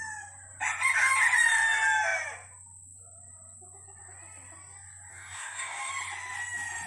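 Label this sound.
rooster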